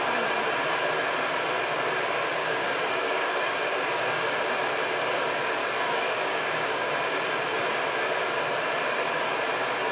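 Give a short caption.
Bee vacuum running steadily as it sucks honey bees out of a colony, a constant motor noise with a steady hum.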